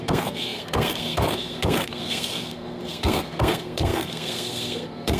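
Pizza wheel cutter slicing a crisp-crusted pizza on a metal pan: about ten sharp clacks in uneven groups as the wheel comes down on the pan.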